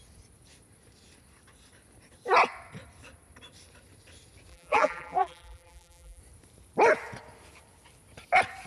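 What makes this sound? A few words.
dog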